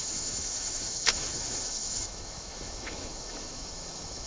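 Insects buzzing in a steady high-pitched drone that cuts off suddenly about two seconds in, with one sharp click a little after the first second.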